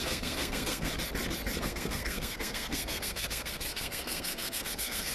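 Sandpaper, 320 grit, rubbed by hand over body-filler repairs on a plastic wheel trim, a steady scratchy rasp of rapid, even strokes, blending the filler smooth ahead of primer.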